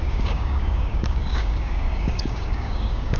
inside the pool, mariborski otok - white dots, walking
blue deepens with dark clouds below puddles, pink raincoat with white dots, who would imagine more disturbing creature in this greenish-scape ...